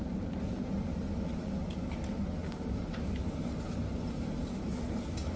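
Steady low rumble of a large hall's background noise, with a few faint ticks.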